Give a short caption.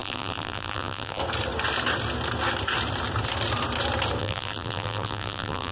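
A group of mice nibbling and crunching dry food pellets: a faint, continuous patter of tiny crunching clicks.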